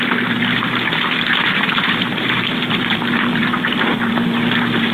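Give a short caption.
A herd of wild boar feeding, with many small clicks and crunches of eating and rooting and a few short grunts. A steady low hum runs underneath.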